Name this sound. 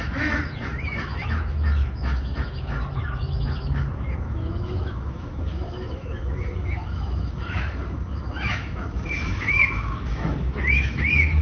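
fowl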